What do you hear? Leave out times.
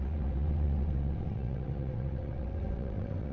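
A car being driven, its engine and tyres giving a steady deep rumble, with the engine note rising and falling as the car speeds up and slows. A few brief clicks or knocks break through.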